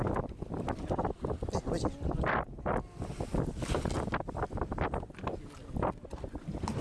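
Wind buffeting the microphone in irregular gusts on a small fishing boat at sea, a heavy low rumble throughout.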